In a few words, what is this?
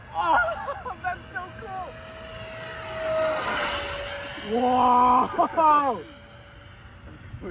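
ducted fan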